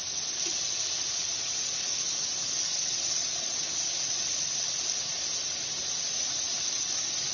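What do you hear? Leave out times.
Hot oil sizzling steadily as chunks of food deep-fry in a pan, a continuous high hiss of bubbling.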